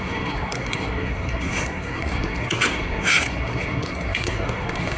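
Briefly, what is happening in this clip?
Close-miked eating sounds: wet chewing, lip smacks and clicks as fried chicken wings are bitten and chewed.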